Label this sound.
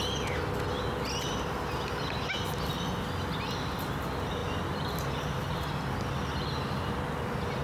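vehicle engine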